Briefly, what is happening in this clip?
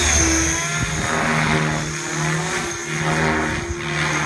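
Radio-controlled helicopter flying overhead.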